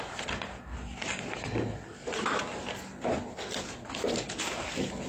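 Sheets of paper being pulled from a bag and handled close to the microphone: irregular rustling with a few light knocks.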